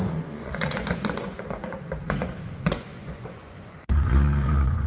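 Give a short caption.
Tuned Mercedes-AMG GT R's twin-turbo V8 accelerating hard, its note rising.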